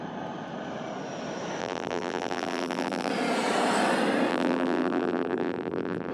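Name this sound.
jet airliner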